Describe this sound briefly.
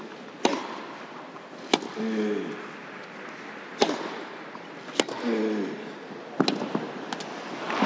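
A long tennis rally on grass.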